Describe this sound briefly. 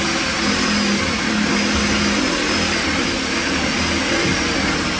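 A motor running steadily, with a faint wavering high whine over a low hum.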